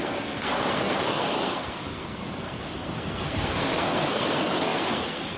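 Sea surf: waves washing in, the rush swelling twice, once about half a second in and again about three and a half seconds in.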